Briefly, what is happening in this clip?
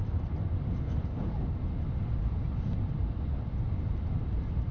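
Cabin noise of a train running at speed: a steady, loud low rumble of wheels on rail and the carriage moving.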